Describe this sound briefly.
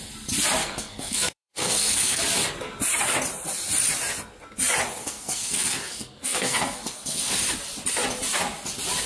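Automatic kraft paper boat-tray forming machine running: a fast, busy clatter of its forming mechanism, with a steady high hiss.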